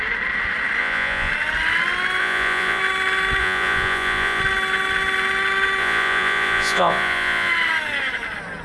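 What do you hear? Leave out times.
Small electric motor and spur-gear train salvaged from an HP printer whining as it is driven over radio control.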